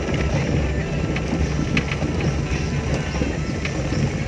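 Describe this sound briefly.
Inside a car driving slowly along a rough dirt track: a steady low rumble of engine and tyres, with scattered knocks and rattles as it goes over the bumps.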